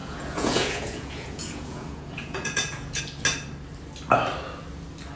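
Spoons and chopsticks clinking and tapping against ceramic soup bowls during a meal of noodle soup, with a few short slurps as noodles are eaten.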